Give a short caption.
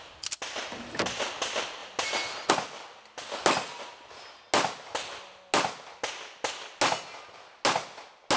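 Handgun shots during a practical pistol stage.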